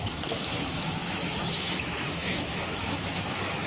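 A bunch of road bicycles passing close on a concrete road, a steady hiss of tyres and rushing air, with a few sharp clicks in the first half-second and another near the end.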